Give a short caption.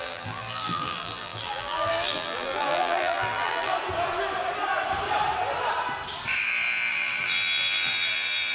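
Basketball game in a gym: spectators talking and shouting over the thump of the ball being dribbled on the hardwood.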